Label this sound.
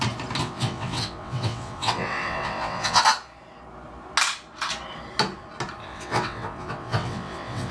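screwdriver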